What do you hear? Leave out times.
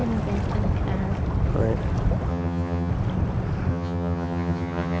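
Steady wind and water noise on open water, with wind rumbling on the microphone and a low hum from a small boat.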